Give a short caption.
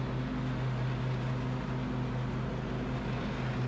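Husqvarna YTA24V48 riding lawn tractor's V-twin engine running at a steady speed with the mower blades engaged, cutting grass.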